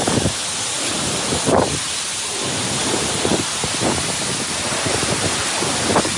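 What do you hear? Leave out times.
Typhoon-force wind gusting hard, buffeting the phone's microphone.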